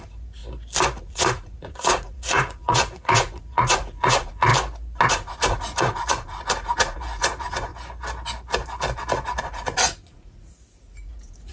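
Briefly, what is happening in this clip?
Kitchen knife slicing green onions on a wooden cutting board.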